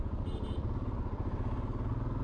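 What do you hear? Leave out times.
Royal Enfield Himalayan's single-cylinder engine running as the motorcycle is ridden, a steady low thrum, with a few short high beeps over it.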